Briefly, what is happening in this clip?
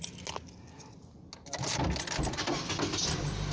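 Car door being opened.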